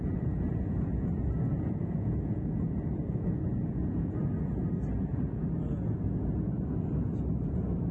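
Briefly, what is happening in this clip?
Cabin sound of an Airbus A350-1000 on its takeoff roll: the Rolls-Royce Trent XWB engines at takeoff thrust and the air rushing past make a loud, steady roar.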